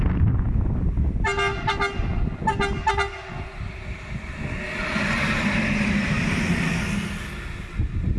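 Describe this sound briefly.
Two electric locomotives running coupled together sound their horn as they approach.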